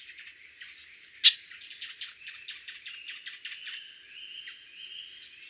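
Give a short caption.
Forest ambience of insects and birds.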